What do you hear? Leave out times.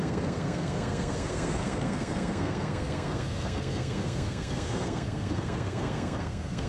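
Royal Enfield Continental GT650's 648 cc parallel-twin engine running at highway speed, heard from the bike under heavy wind noise.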